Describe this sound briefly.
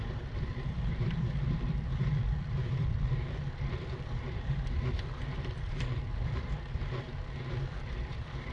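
Road bicycle climbing: a steady low rumble of wind and road noise on a bike-mounted microphone, with faint sharp clicks now and then.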